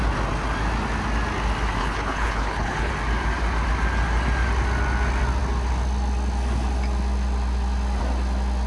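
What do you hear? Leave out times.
Diesel engine of heavy earthmoving machinery running steadily with a deep low rumble.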